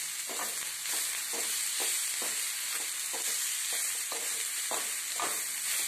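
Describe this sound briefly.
Prawns, onions and vegetables sizzling steadily in hot oil in an iron kadai, while a metal spatula stirs them, scraping and knocking against the pan in irregular strokes.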